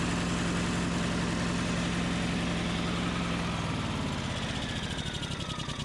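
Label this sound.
generator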